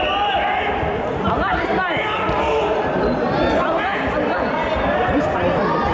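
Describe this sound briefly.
Many people talking at once in a large sports hall, with reverberant crowd chatter and a few dull thumps.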